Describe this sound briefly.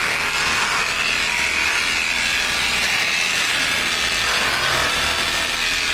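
Electric dog grooming clippers running steadily as they shave a dog's coat.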